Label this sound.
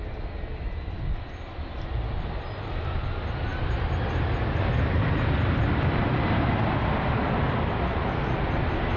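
jet airliner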